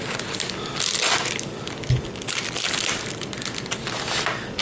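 Small clear plastic parts bag from an RC car kit being torn open and crinkled in the hands, in short bursts of crackly rustling, with a soft low thump about two seconds in.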